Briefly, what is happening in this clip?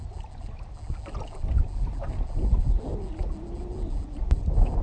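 Wind noise on the microphone, a steady low rumble, over water lapping against the hull of an aluminum fishing boat on choppy water.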